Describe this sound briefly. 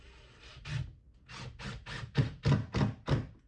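Hammer knocking on wood in quick runs of four to six blows with short pauses between.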